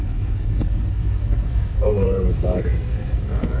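Steady low rumble inside a car cabin, with a few faint ticks. A man's voice starts talking about two seconds in.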